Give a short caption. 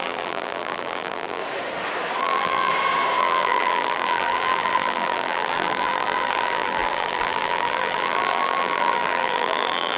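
Badminton rally.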